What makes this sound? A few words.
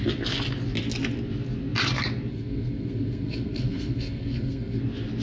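paper towel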